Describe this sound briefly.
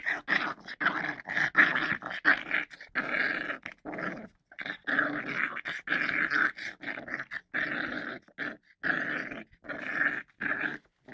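Dog growling over and over in short, rapid bursts.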